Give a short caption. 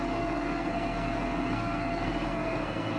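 Scania hook-lift truck's engine running at raised revs with a steady whine while its hook-lift arm hydraulically lowers a demountable pod onto the bed.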